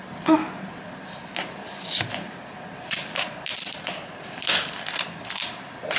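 Plastic screw cap of a makgeolli bottle being twisted and the bottle handled: a run of crisp clicks and crackles, thicker in the second half, with the sharpest click near the end. No fizz of escaping gas: the makgeolli has no carbonation left.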